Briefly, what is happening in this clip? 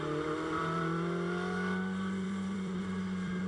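Ferrari 488 GT3's twin-turbo V8 at racing speed, heard from inside the cockpit.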